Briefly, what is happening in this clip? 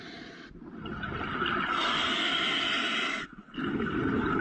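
A diver breathing underwater from a surface compressor's air line.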